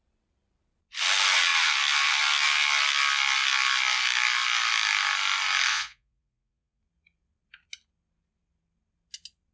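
Cordless electric ratchet running a screw into a chainsaw's rubber anti-vibration buffer: a steady whir for about five seconds that stops abruptly. A few light clicks follow near the end.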